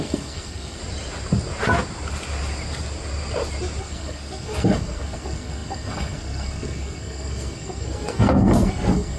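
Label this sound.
knocks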